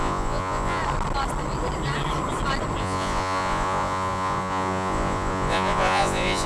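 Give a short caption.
Steady road and engine noise of a moving car, recorded by a dash cam inside the cabin.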